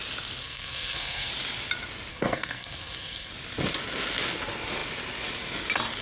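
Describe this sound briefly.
Whole speckled trout, coated in olive oil, sizzling on a hot grill grate with a steady hiss, broken by a few sharp pops and crackles.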